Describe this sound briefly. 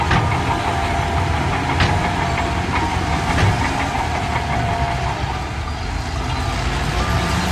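Heavy diesel earthmoving machinery at work, a bulldozer and dump trucks.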